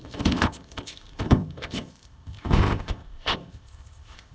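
Key turning in the door lock of a 1994 Ford E350 van and the door being unlatched and opened: a run of clicks and knocks, the loudest a heavy clunk a little before three seconds in.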